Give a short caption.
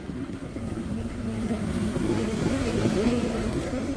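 Small waves washing onto a beach: a steady wash.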